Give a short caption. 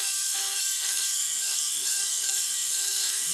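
Hammer drill with a smaller pilot bit boring into a very thick, hard masonry wall: a steady, faint grinding with a motor whine.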